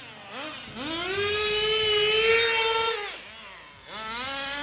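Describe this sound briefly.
Tamiya TGS nitro RC car's small glow-plug engine running hard, revving up and dropping back over and over as the car makes runs and passes. The engine's pitch sweeps up and down with each run, and it is loudest as the car comes close.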